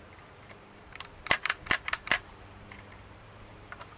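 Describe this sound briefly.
Scoped pellet gun.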